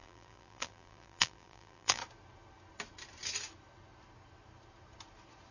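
Sharp clicks of hands working a laptop's memory module and its spring latches as the RAM is released from its slot: four loud separate clicks about a second apart, then a short rattling run of clicks, then a couple of faint ticks.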